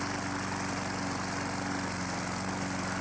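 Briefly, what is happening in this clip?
Walk-behind gasoline lawn mower, the front of its deck cut away, running steadily under load as it cuts through tall grass.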